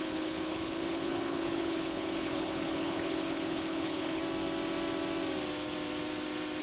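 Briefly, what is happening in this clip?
DJI Phantom 2 quadcopter's four electric motors and propellers humming steadily, recorded by the camera on the drone itself, with the pitch dipping and shifting slightly a few times as the throttle changes.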